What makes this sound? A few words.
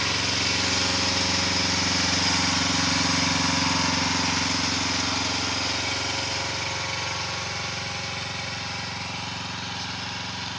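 excavator engine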